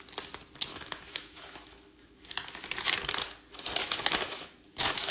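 Folded paper instruction manual being unfolded and handled, crinkling and rustling in several irregular bursts, loudest about halfway through and again near the end.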